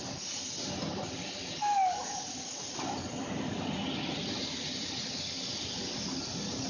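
Circle-grinding machine for metal discs running: motor, belt drives and grinding heads make a loud, steady mechanical noise with a continuous high hiss. A short squeal comes about one and a half seconds in.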